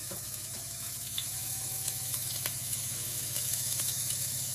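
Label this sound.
frying pan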